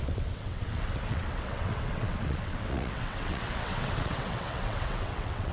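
Wind buffeting the microphone with a steady low rumble, over small waves breaking and washing up a sandy shore; the wash swells about three and a half seconds in.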